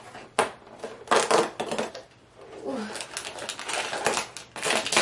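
Cardboard advent calendar door being pried open and the small plastic bag inside pulled out: irregular bursts of crinkling and scraping, busiest in the second half.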